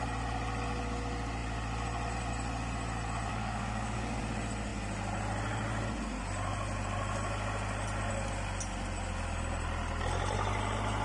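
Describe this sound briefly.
Zetor 6245 tractor's four-cylinder diesel running under load as it drives a trailed SIP Tornado 40 harvester, with the harvester's working parts adding a steady rushing clatter.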